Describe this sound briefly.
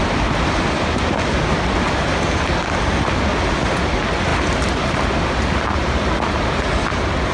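A hiker's footsteps on a soft dirt forest trail: scattered light steps over a steady background hiss.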